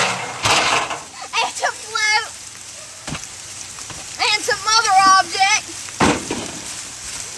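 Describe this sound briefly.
A woman's high-pitched, wavering cries and laughter in several bursts, over a steady hiss of rain.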